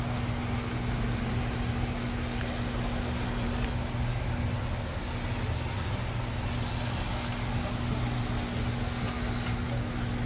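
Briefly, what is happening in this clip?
AZL Z scale PRR E8A model diesel locomotives running steadily around the track, a steady low hum with a few faint ticks.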